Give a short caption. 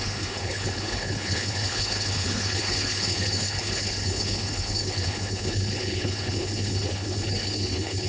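A steady machine hum with a constant low drone and an even hiss above it.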